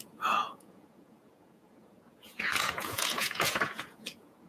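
Paper pages of a picture book being turned by hand: a crisp rustle with a few sharp clicks lasting about a second and a half, starting a little past halfway. A brief soft sound comes about half a second in and again just before the end.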